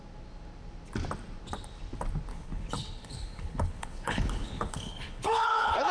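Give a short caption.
Table tennis ball clicking off the bats and the table in a rally of quick hits, beginning with the serve.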